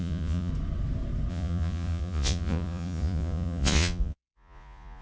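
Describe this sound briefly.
Cabin bathroom door handled and shut on a ferry.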